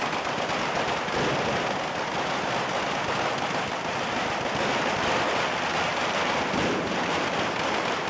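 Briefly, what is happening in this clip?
Fireworks mounted on a ceremonial cart going off continuously: a dense, rapid crackle of small firecrackers and pops, with a few louder bangs standing out now and then.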